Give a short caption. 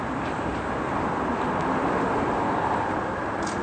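Odakyu 50000-series VSE Romancecar electric train approaching slowly.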